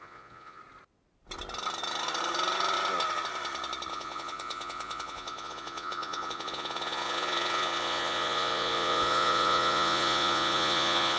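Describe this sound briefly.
Holzfforma 372 XP two-stroke chainsaw running, its engine pitch rising and falling again and again as it is revved.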